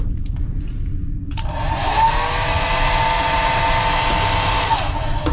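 Wall-mounted hair dryer handled with a few knocks, then switched on about one and a half seconds in. It runs for about three seconds with a steady whine over the rush of air, then is switched off and its motor winds down.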